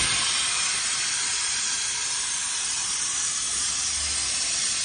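Hồng Ký HKCUT60 air plasma cutter's torch cutting through a metal plate: a steady, high hiss of the arc and air jet.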